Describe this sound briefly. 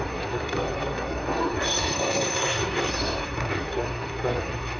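HO scale model freight train rolling on hand-laid track.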